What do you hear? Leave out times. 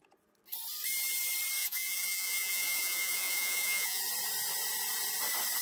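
Power drill running a hole saw, cutting into a plate clamped in a bench vise. It runs in two bursts.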